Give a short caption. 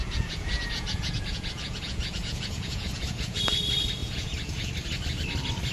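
Birds chirping and calling, with a fast high chirping running throughout and a few short whistled notes, over a low steady background rumble.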